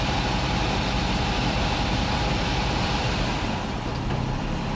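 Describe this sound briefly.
Running drivetrain of a 2006 Toyota Tundra heard from underneath with the rear end jacked up: a steady engine and driveshaft drone.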